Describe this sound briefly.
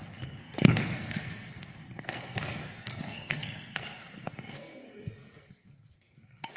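Badminton rally.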